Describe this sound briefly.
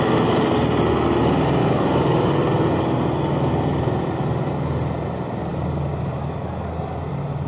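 Engine of an HR-702 rubber-track crawler tractor running steadily under load as it pulls a plough through heavy soil. It grows gradually fainter as the tractor moves away.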